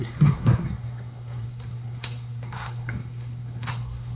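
Two low thumps about half a second in, then a few light, scattered clicks, the last with a short ring, over a steady low hum.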